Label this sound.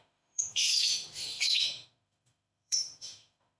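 lovebird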